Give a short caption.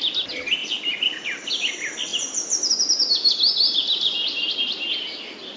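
Birds singing.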